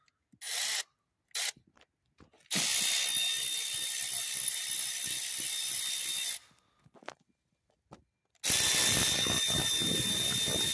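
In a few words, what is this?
power tool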